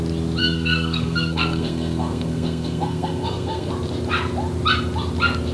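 House sparrows chirping in a run of short notes, loudest in a cluster about half a second in and again near the end, over a steady low hum.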